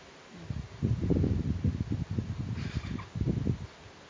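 Muffled rustling and bumping close to the microphone, starting about three-quarters of a second in and lasting about three seconds: handling noise of clothing and hands moving against the recording phone.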